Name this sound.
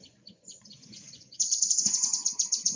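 bird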